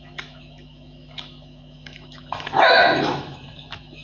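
A dog barks once, loudly, about three seconds in. Earlier there are a few light clicks of a fork and spoon against a plate.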